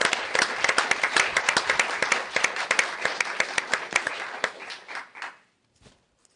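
Audience applauding, a dense crowd of claps that dies away about five seconds in, followed by a few last scattered claps.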